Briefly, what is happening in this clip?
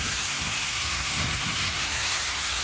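Steam locomotive 685 089 rolling slowly past at close range, with a loud steady hiss of escaping steam over a low rumble of the train.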